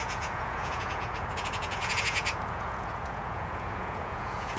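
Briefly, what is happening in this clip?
Eurasian magpies giving their rapid rattling chatter in about half a dozen short bursts.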